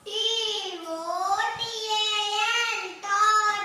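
A child's voice singing long, held notes that glide between pitches, starting about a quarter second in with a short break near three seconds.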